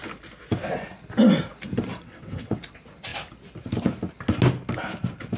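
Eating by hand from a steel plate: chewing and mouth sounds and fingers scraping rice across the metal plate, with many small clicks. A short sound falling in pitch comes about a second in, and a sharp knock, the loudest sound, comes about three-quarters of the way through.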